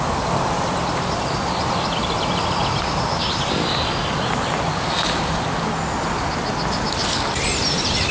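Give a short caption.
Woodland ambience: a steady, quiet background hiss with many small birds chirping and singing.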